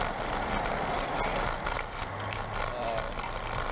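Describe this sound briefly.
Road traffic and street noise heard from a moving bicycle, with no single event standing out.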